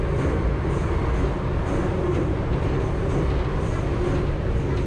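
Vintage electric train running along the track, heard from inside the driver's cab: a steady, loud rumble of wheels and running gear on the rails.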